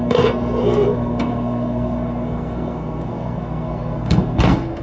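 A steady low electrical hum, like a kitchen appliance running. A few light knocks come over it, the hum stops about four seconds in, and a louder clatter follows.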